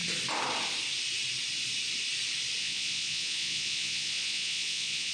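A steady high hiss, with a brief soft rustle about half a second in.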